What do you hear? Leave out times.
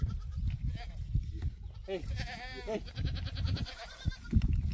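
A flock of goats and sheep bleating, many separate quavering calls one after another, over a steady low rumble.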